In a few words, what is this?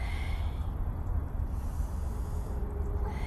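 breathing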